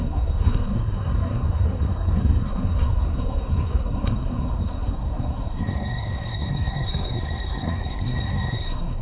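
Cabin noise aboard an SBB Giruno (Stadler SMILE RABe 501) electric high-speed train under way: a steady low rumble from the running gear and track. Faint high steady tones join about two-thirds of the way in.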